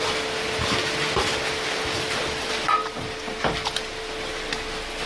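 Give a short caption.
A hand mixing and squeezing coconut roti dough in a stainless steel bowl: a soft, crackly squishing, broken by a few sharp clicks where fingers knock the bowl, one of them ringing briefly. A faint steady hum runs underneath.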